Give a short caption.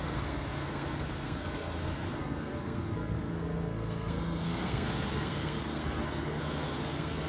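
Pressure washer running steadily under load, with the hiss of a 19-inch rotary surface cleaner spraying concrete.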